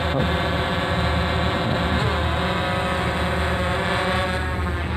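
Eachine EX3 quadcopter drone's motors and propellers buzzing overhead as it flies off at speed. The pitch dips briefly about two seconds in, and the buzz grows a little fainter near the end.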